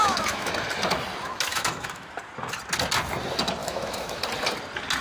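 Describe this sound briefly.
Skateboard rolling back and forth on a half-pipe ramp: steady wheel noise broken by sharp clacks, several of them irregularly spaced, as the board's trucks and tail hit the ramp and its coping.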